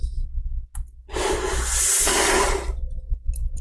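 A long breathy exhale close to the microphone, starting about one and a half seconds in and lasting under two seconds. A few small clicks of a screwdriver working a hinge screw on a MacBook Air come before and after it.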